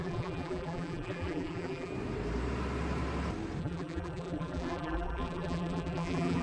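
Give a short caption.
Heavy diesel machinery running.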